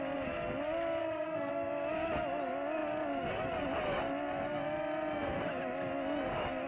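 Walkera QR Ladybird micro quadcopter's motors and propellers whining, heard from the camera mounted on the craft, the pitch wavering up and down. Gusts of wind rumble on the microphone now and then.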